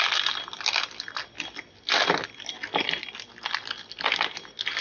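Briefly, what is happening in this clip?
Plastic Oreo cookie wrapper crinkling and rustling in irregular bursts as the packet is torn open and handled, with cookies clicking onto a plate.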